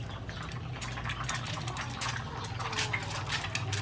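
A freshly cracked egg frying in hot oil in a pan, sizzling with dense crackles and pops that thicken after the first second or so.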